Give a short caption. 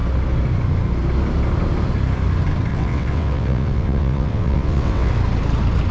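Small motorcycle's engine running steadily with road and traffic noise as it rides in slow city traffic among jeepneys and a truck, a constant low drone throughout.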